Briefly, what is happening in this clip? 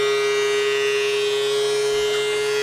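Benchtop thickness planer running with a steady whine.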